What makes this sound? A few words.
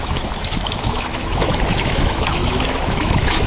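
lake waves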